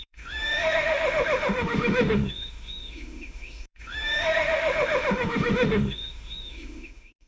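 A horse whinnying twice, the same call played twice. Each whinny is about three and a half seconds long: it starts high, falls in pitch and ends in a rapid fluttering.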